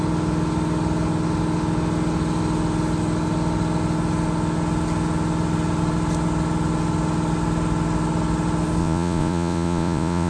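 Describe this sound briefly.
Electric air compressor running steadily: an even, unchanging machine hum with a few fixed pitches.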